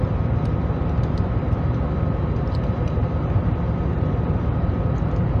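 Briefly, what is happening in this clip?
Steady low machine drone with a faint high steady whine, and a few faint light clicks of small metal parts being handled.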